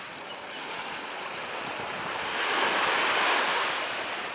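Small waves washing up on a sandy beach, a steady hiss of surf that swells to its loudest about two and a half seconds in and cuts off suddenly at the end.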